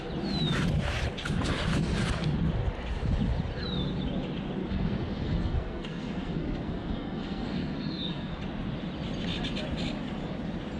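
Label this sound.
bird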